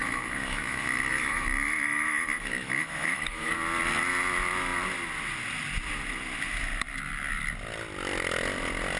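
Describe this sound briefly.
250-class motocross bike engine at race pace, heard from the rider's own onboard GoPro: the engine revs up and eases off over and over through shifts, corners and jumps.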